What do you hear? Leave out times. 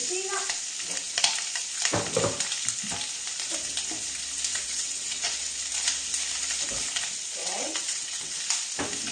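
Octopus tentacles and asparagus sizzling steadily in a frying pan, with occasional knocks and clatter of bowls and utensils being set down on a counter.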